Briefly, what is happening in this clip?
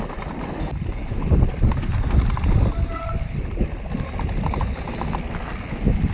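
Mountain bike rolling fast down a rough dirt trail: tyres running over stones and roots, with the frame and chain rattling in constant irregular knocks. Wind rumbles on the microphone underneath.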